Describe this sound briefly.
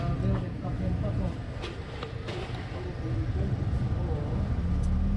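Street traffic.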